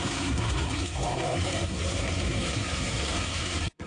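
Heavy rain pelting a car's windscreen and roof during a storm, heard from inside the car, with strong low wind noise. A woman's voice sings long held notes over it.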